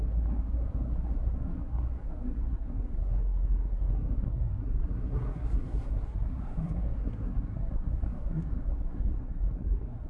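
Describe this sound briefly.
Steady low rumble of a moving car's engine and tyres, heard from inside the cabin, with a few brief swishes along the way.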